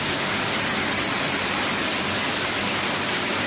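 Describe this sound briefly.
Steady, even rush of air noise from a quick-freezing tunnel's fans and refrigeration machinery running.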